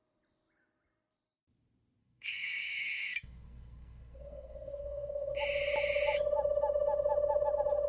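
Owl calls: two loud, harsh screeches about three seconds apart, with a steady low tone coming in under them from about four seconds in.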